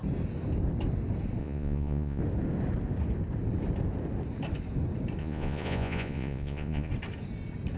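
Hydraulic excavators running, a heavy, steady engine rumble, with scattered scraping and clinking of rock fill through the middle.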